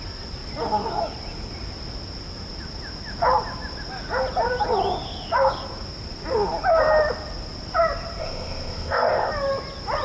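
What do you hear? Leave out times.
Hunting dogs barking in short repeated bursts.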